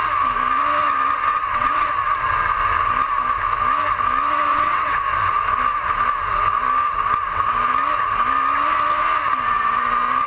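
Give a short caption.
Autocross race car's engine at racing speed, heard through a bonnet-mounted onboard camera: the revs climb and drop again and again as it accelerates, shifts and brakes for corners on the dirt track.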